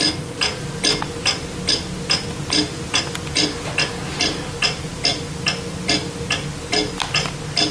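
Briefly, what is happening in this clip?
An 1850 J&A Jump eight-inch drop dial wall regulator ticking steadily, the even beat of its fusee movement's half-deadbeat escapement.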